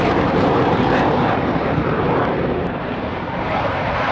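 Panavia Tornado's twin RB199 turbofans in afterburner on takeoff climb-out: loud, steady jet noise. It eases a little about three seconds in, then swells again near the end as the next Tornado passes.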